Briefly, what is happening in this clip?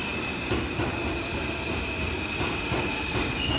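New York City subway G train pulling into an elevated station: a steady rumble of wheels on rail.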